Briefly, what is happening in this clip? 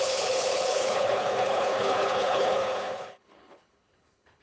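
Bench belt sander running with a small piece held against the sanding belt.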